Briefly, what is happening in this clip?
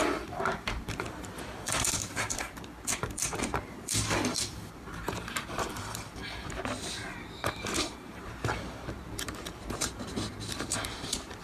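Hard plastic toy pieces clicking and clacking as they are handled and knocked down on a table: irregular sharp clicks.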